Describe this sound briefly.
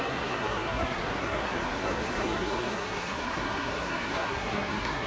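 Steady city traffic roar with a low rumble, and a faint engine hum that wavers in pitch.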